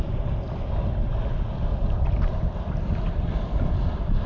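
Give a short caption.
Wind buffeting the microphone over choppy saltwater, with small waves lapping and splashing close by in light, scattered ticks.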